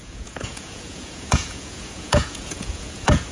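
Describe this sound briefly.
Wood being chopped with a blade.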